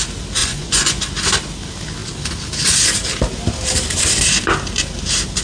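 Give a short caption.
Paper product leaflet being handled and unfolded.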